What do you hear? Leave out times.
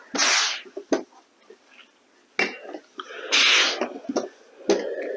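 Ironing sewn quilting fabric strips.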